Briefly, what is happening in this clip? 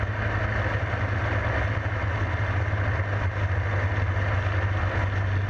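Motorcycle engine running steadily at cruising speed, heard from the bike itself, with wind rushing over the microphone.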